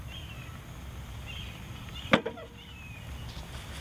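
One sharp click a little past halfway, over steady low outdoor background noise with a few faint high chirps.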